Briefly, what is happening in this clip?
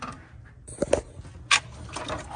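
Irregular metallic clinks and knocks of hand tools prying a Chevy Silverado alternator loose from its mounting bracket, ending with the alternator being worked free by hand. A handful of louder clanks stand out among the lighter clicks.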